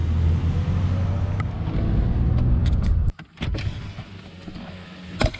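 Pickup truck engine running while pulling away, its pitch rising slightly. About two-thirds of the way in the engine sound drops off abruptly to a quiet cab, with a few sharp clicks.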